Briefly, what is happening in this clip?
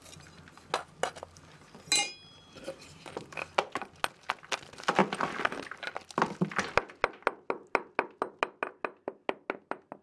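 Hand hammer chipping away at the concrete edge of a window opening: many sharp, clinking blows.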